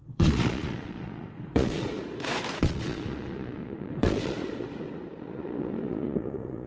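Aerial firework shells bursting: several sharp bangs a second or so apart, each trailing off in a long rumbling echo.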